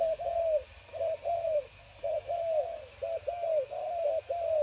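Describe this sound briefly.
Spotted doves of the Malaysian strain cooing: a long run of quick, repeated coo phrases.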